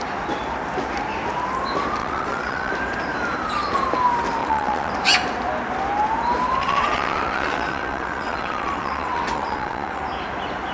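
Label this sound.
siren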